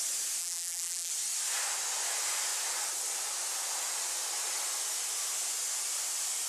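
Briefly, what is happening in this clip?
Aerogommage gun blasting fine abrasive with compressed air to strip the finish off a wooden chair: a steady hiss of air and grit.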